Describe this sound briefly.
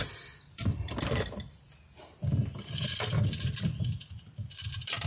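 Wire strippers being handled and set onto a stiff black electrical wire: scattered light clicks and rustles of the metal tool and the copper wires.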